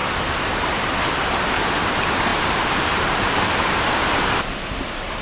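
Steady rushing of water pouring over a concrete weir spillway, growing a little louder through the middle and dropping suddenly near the end.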